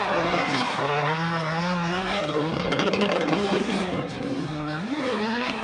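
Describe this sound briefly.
Two drift cars in a tandem run, a BMW E46 with a Ford Barra 4.0-litre inline-six and a Volvo 740, their engines revving up and falling back over and over as they are worked on and off the throttle, with tyres squealing and skidding.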